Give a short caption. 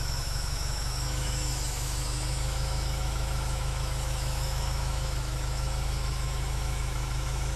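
MINI four-cylinder petrol engine idling roughly, with dual oil catch cans fitted in its crankcase ventilation. A steady low engine hum.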